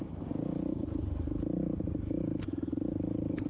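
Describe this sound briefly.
Dirt bike engine running while being ridden on a rough trail, its note rising and easing with the throttle, with clatter from the bike over the ground and a few sharp knocks.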